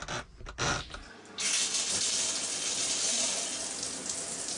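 A few short knocks, then about one and a half seconds in, a camper van's shower starts spraying water in a steady hiss.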